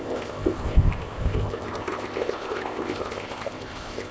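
River water flowing and lapping, with a brief low rumble about half a second in.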